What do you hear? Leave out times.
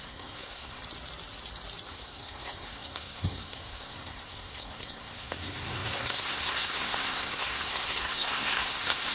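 Floured chicken pieces frying in olive oil with garlic.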